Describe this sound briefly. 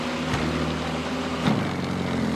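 Greenworks 120-volt 13-amp electric snow blower running as it clears snow. The motor's whine sags in pitch and climbs back several times as the auger bites into the snow and recovers.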